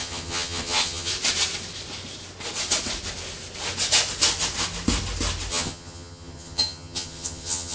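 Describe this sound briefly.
Paintbrush scrubbing oil paint onto canvas in repeated irregular strokes.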